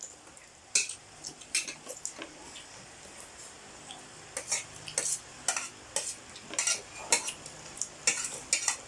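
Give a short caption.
Spoons and forks clinking and scraping on metal plates as several people eat, in many short irregular clicks.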